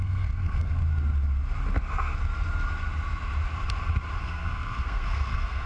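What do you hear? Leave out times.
Heavy wind rumble and road noise on an action camera mounted low on the body of a moving Mini Cooper S, steady throughout, with a fainter steady hum above it.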